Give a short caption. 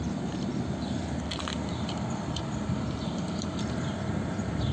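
Small clicks and scrapes of a car door's lock-cylinder assembly being handled.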